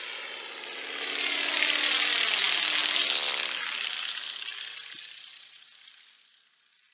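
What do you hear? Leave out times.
Propeller airplane flying past.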